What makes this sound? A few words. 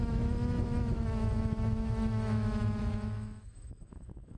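quadcopter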